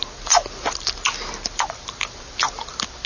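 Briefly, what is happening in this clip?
Chewing gum being chewed close to the microphone.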